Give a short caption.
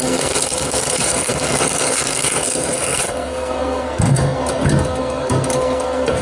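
Stick (arc) welding on steel.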